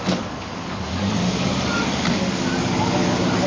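Subaru 360 van's small air-cooled two-stroke two-cylinder engine running steadily, growing louder from about a second in, with a single sharp knock midway.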